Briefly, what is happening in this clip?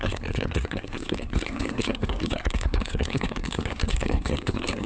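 Several layers of wet mouth sounds overlaid and recorded close to the microphone: a dense, unbroken run of small clicks and smacks.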